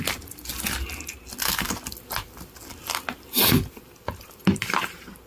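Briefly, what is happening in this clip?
Close-up eating sounds: chewing and crunching of breaded cheese pork cutlet with curry rice, with sharp clicks now and then.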